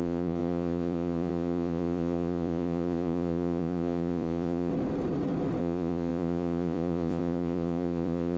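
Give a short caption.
Steady cabin noise inside an Airbus A320-200 in flight: a constant drone of its CFM56 turbofan engines and rushing airflow, with a steady low hum running through it.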